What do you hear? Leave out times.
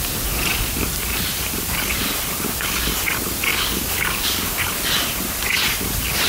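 A cat purring faintly while being stroked, the sound coming in a run of soft short pulses.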